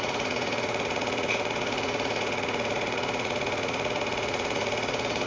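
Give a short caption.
Home-movie film projector running.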